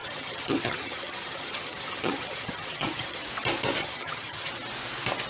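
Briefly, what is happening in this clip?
About ten light, irregular taps and handling noises as a painted foam squishy toy is held, moved about and touched down on a tabletop, over a faint low hum.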